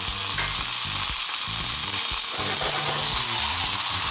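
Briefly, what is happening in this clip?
Ribeye steak sizzling steadily in a hot cast-iron skillet, in olive oil with butter melting around it along with garlic and rosemary.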